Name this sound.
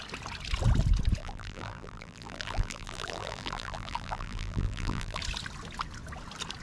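wind and water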